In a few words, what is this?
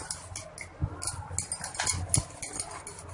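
dough handling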